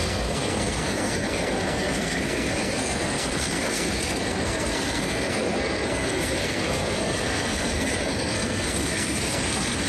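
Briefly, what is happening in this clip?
Freight cars of a mixed manifest train rolling past close by: a steady loud rumble of steel wheels on the rails, with clacking over the rail joints.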